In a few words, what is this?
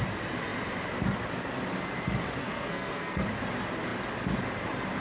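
bass drum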